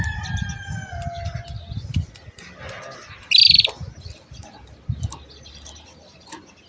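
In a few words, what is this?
canary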